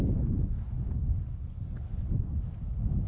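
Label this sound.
wind noise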